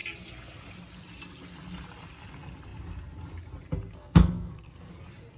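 Hot pasta water pouring steadily from a large steel pot through a metal colander into a steel sink, draining boiled pasta. A sharp knock sounds about four seconds in, with a smaller one just before it.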